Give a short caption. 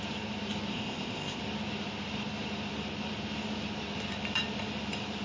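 Light clinks of a metal mesh sieve and dishes.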